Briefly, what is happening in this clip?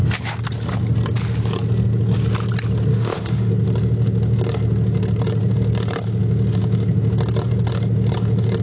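An off-road vehicle's engine running at a steady speed close by.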